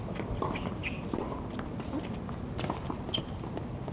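Tennis ball struck by rackets in a doubles rally on a hard court: sharp pops, loudest about half a second and one and a half seconds in, with quick footsteps and scuffs of players moving between shots.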